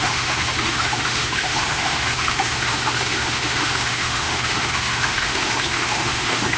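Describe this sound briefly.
Water from dome-shaped fountain nozzles splashing steadily onto the surface of a koi pond, a continuous trickling rush, with a low steady hum underneath.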